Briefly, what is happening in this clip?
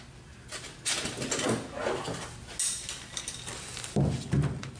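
Metallic clinks and clatter as liquid-nitrogen-frozen cylinder sleeves are handled and set into the cylinders.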